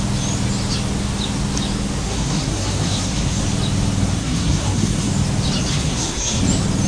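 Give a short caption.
Outdoor ambience.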